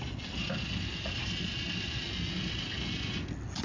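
LEGO Mindstorms EV3 robot's motors whining steadily as it drives. There is a small click under a second in, and the whine stops shortly before a sharp clack near the end.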